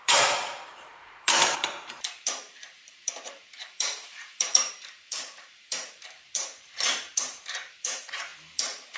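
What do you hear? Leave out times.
Flat forged steel strips, gear steel and 4340 steel, clinking against each other as they are handled and stacked by hand, each knock with a short metallic ring.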